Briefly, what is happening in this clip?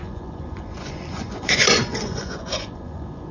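Knife and fork clinking and scraping on a plate as a pork chop is cut, in scattered sharp clicks.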